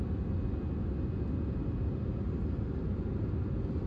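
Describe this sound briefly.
Steady, loud drone of an Airbus A320-216's CFM56-5B jet engines heard from a cabin seat over the wing, with a faint high whine running over the low rumble.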